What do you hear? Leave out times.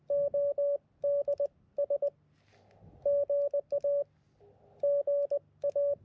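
Morse code (CW) on the 15-meter amateur band from a QRP transceiver: a high beep keyed on and off in dots and dashes over a bed of receiver hiss.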